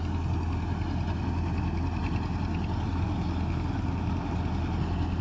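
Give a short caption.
Tractor-mounted mini combine harvester on a Farmtrac 6055 tractor, running steadily as it cuts and threshes standing wheat: the tractor's diesel engine and the machine's threshing gear make a constant low hum.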